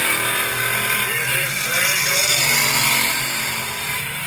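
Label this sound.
race car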